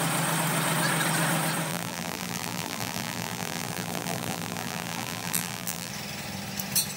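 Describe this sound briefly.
Metal lathe running, turning a steel truck shaft part against the cutting tool.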